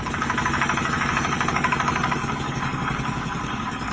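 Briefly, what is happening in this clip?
Single-cylinder diesel generator running steadily with an even, rapid pulsing beat inside its soundproof acoustic enclosure.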